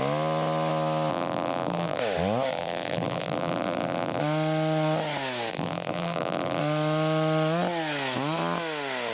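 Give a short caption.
McCulloch Timber Bear two-stroke chainsaw bucking a log: the engine is held at full throttle through the cut, its pitch dropping and climbing again several times as the trigger is worked.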